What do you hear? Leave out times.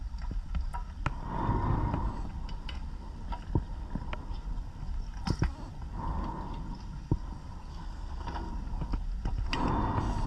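Scuba diver breathing underwater.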